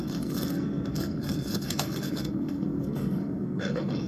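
Butter knife spreading Miracle Whip on toast: soft, irregular scraping of the blade across the bread, with a single light click about two seconds in, over a steady low hum.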